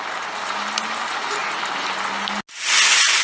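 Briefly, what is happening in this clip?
Chopped onion and garlic frying in olive oil in a clay tagine.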